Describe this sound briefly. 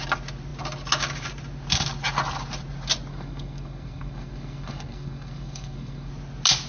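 Handling noises from a plastic stencil frame and stencil sheets being moved and set down on a table: scattered light taps and rustles.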